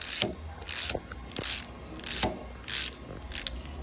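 Socket wrench ratchet clicking in short back-and-forth strokes, six quick bursts about two-thirds of a second apart that stop near the end, as it turns a tri-roller swaging tool to roll-swage a bearing into its housing.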